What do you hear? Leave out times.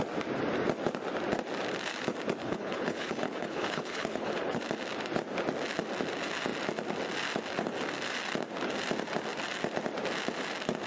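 Aerial fireworks bursting in a dense, continuous barrage of rapid bangs and crackling, with no pause.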